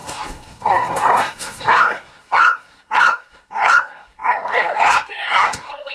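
Dog barking in a string of short, sharp barks, about one a second, at a burlap bite roll during hold-and-bark protection training.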